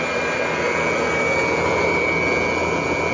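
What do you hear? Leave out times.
Kirby 514 upright vacuum cleaner running steadily as it is pushed over carpet, a steady motor noise with a high whine on top.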